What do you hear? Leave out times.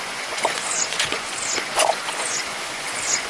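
Insects shrilling steadily in a high, continuous drone.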